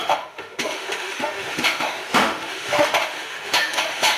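Popcorn kernels popping in a covered stainless steel pot, sharp irregular pops about two a second, with metallic clinks of the pot and lid.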